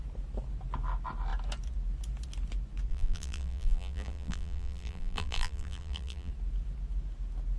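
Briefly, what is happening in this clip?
Irregular clicks and short rattles of pocket multimeters and test leads being handled: the rotary selector is turned to AC volts and the probe tips are pushed into a mains socket. A steady low hum runs beneath.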